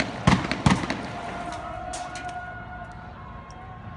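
A rapid volley of loud, sharp bangs of weapons fire in the first second, followed by a few fainter, more distant reports, while a steady tone, like a siren, hangs over the street noise.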